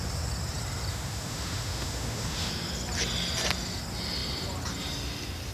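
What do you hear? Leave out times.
Crickets and other insects trilling steadily and high-pitched.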